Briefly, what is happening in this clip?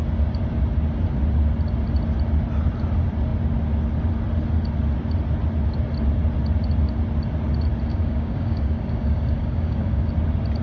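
Cabin noise inside an Embraer ERJ 145 regional jet on descent: a steady low rumble from its rear-mounted turbofan engines and the airflow, with a constant hum over it.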